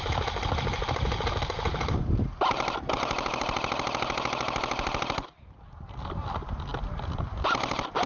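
Airsoft electric rifle firing full-auto in rapid bursts: a run of shots at the start, a short burst about two and a half seconds in, a longer burst of about two seconds, then after a brief pause another burst near the end.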